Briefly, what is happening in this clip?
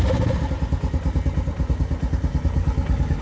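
Honda Recon 250 ATV's small air-cooled single-cylinder four-stroke engine idling steadily through its stock exhaust.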